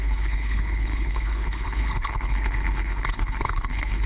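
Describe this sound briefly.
Harley-Davidson Wide Glide's V-twin engine running steadily at road speed, mixed with heavy wind rush on the bike-mounted camera's microphone.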